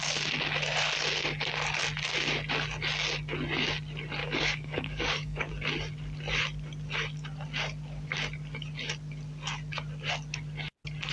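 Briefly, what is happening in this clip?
Close-miked biting and chewing of crisp cream-filled wafer bars.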